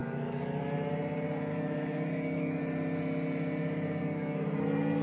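Outboard motor of an inflatable boat on the river, a steady drone of several held tones that steps up a little in pitch about four and a half seconds in.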